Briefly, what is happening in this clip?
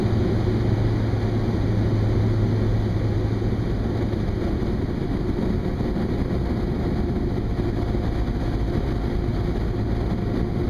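Thrush crop-dusting airplane's engine and propeller running in a steady, loud drone, heard from inside the cockpit.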